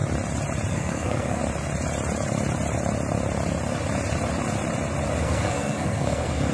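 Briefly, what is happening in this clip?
Twin-engine Tecnam P2006T taxiing, its two propeller engines running at low taxi power and growing gradually louder as it nears.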